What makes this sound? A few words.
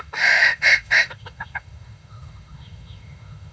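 chicken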